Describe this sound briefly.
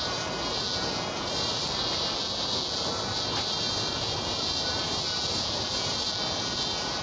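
Mason bees buzzing at each other: a continuous high-pitched insect buzz that holds steady, wavering a little in strength.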